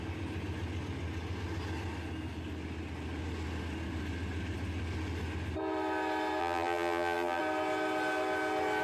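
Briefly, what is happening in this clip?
Freight train cars passing close by with a steady rumble and clatter of wheels on rail. Over it, a diesel locomotive's multi-note air horn sounds the grade-crossing signal.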